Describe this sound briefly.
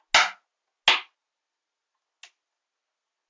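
Small magnetic balls snapping onto a block of magnetic balls: sharp clicks at irregular intervals.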